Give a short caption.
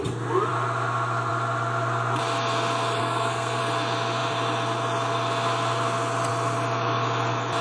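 Metal lathe running steadily while an insert cutting tool turns down the outside of a metal nozzle body, a constant motor hum with cutting noise.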